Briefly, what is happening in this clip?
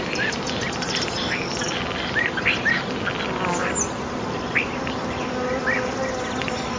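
Evening birdsong: several small birds chirping and whistling in short, scattered phrases and quick sweeping notes, over a steady faint hiss.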